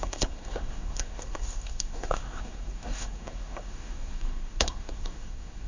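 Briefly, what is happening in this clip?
Sparse small clicks and taps of tweezers and fingers working at a laptop's WLAN card, unplugging the two tiny antenna connectors.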